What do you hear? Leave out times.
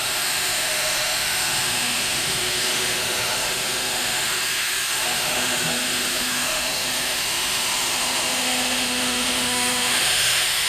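A cordless electric fabric cutter's small motor runs at a steady pitch while its blade shears through fiberglass chopped strand mat, with a hiss of cutting above the motor.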